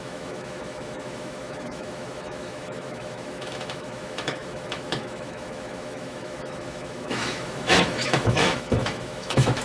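Light clicks and then a run of sharp knocks from the metal parts of an aluminium-and-brass telescope mount as it is handled and set down in place. The knocks come thick and loud from about six and a half seconds in, over a faint steady hum.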